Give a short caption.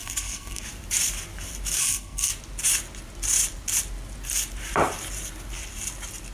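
Paintbrush tapping paint onto a sheet of bubble wrap.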